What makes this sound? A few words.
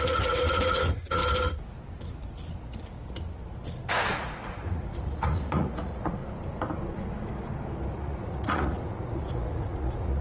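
file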